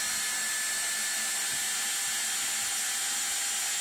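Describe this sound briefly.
Shop vacuum running steadily: a high motor whine over a rush of air.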